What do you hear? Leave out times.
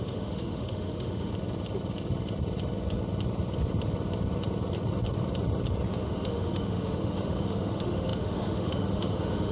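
Rice transplanter's small engine running steadily, growing gradually louder as the machine comes closer across the flooded paddy.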